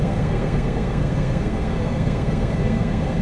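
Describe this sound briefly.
A loud, steady low rumble that does not change at all, with no separate passing vehicles or events standing out.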